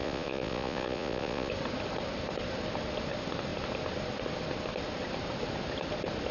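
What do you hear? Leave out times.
Underwater ambience.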